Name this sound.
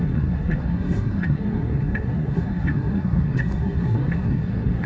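turn signal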